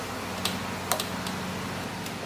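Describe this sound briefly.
A few light clicks and taps as an air filter and intake adapter are handled and pushed onto a Predator small engine's carburetor, over a steady low background hum.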